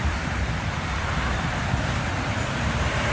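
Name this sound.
road traffic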